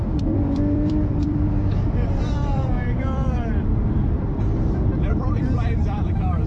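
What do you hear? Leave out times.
Mid-engined supercar's engine heard from inside the cabin, revving hard in several long rising sweeps, the pitch dropping back sharply between them as it shifts gear.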